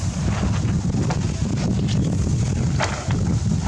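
Wind buffeting the microphone: a loud, steady low rumble, with a few light clicks on top, the clearest about three seconds in.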